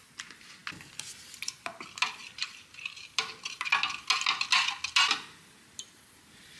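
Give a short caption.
A fork clinking and scraping against a stainless steel mixing bowl in quick repeated strokes as butter is worked into flour.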